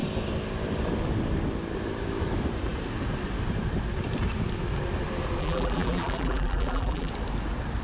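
Wind buffeting the microphone of a camera on a moving bicycle, a steady loud rumble, with two short falling squeaks near the start.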